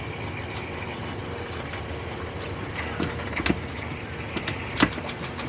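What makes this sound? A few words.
outboard engine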